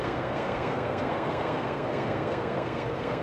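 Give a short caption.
Subway train running.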